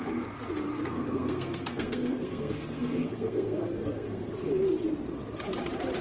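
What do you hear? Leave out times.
A flock of domestic fancy pigeons cooing together in a dense, overlapping chorus, with a few higher gliding calls.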